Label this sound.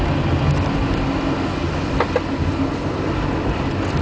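car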